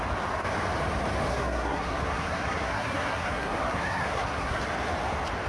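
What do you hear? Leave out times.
Steady motorway traffic noise: the tyres and engines of cars and lorries passing on a multi-lane road, swelling and easing a little as vehicles go by.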